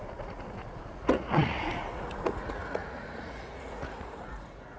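Scooter engine running low and idling, with a few sharp knocks about a second in and a couple more later.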